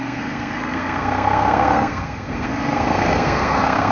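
Motorcycle engine running as the bike rides along the road. It climbs slightly and grows louder for the first two seconds, dips briefly just after two seconds in, then runs on steadily.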